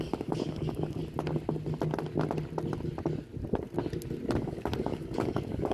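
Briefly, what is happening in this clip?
Firecrackers going off inside a large burning pile of joss paper.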